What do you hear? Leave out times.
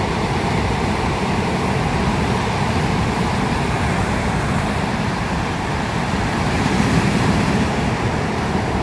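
Ocean surf.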